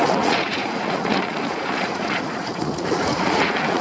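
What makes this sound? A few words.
wind noise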